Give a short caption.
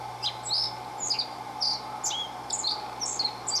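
Male black-faced bunting singing: repeated short phrases of quick, high, sharp notes separated by brief pauses. A faint steady hum runs underneath.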